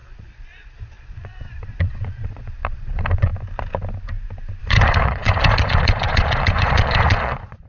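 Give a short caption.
Paintball fire.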